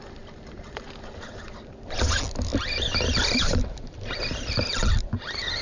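Spinning reel being cranked to bring in a hooked fish, its gears whirring. It gets much louder about two seconds in, with a few knocks.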